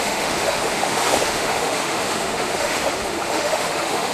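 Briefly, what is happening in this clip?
Steady rush of running stream water, even and unbroken.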